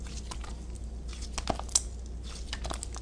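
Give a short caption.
Hands pressing, poking and stretching slime.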